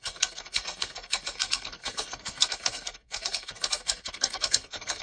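Rapid keystroke clicking in quick runs, several sharp clicks a second, with short breaks about two seconds in and again just after three seconds in.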